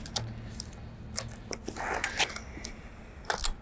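Scattered sharp clicks and light knocks of a Mamiya 645 Pro medium format camera being handled between shots, with a close pair of louder clicks near the end.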